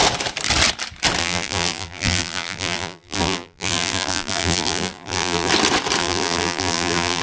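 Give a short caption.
Paper rustling in short spells as a model-kit instruction booklet is handled.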